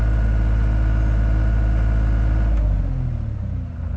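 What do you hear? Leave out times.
Deere 240 skid steer's three-cylinder diesel engine running steadily at raised revs.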